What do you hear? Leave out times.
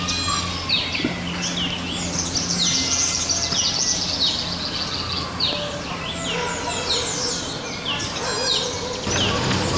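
Many birds chirping and twittering in short, quick falling notes, over a steady low hum.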